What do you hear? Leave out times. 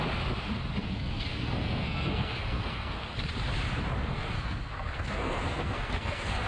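Water rushing and splashing along a Farrier 39 trimaran's hull as it sails, with wind blowing on the microphone. The noise is loud and steady throughout, with no distinct knocks or calls.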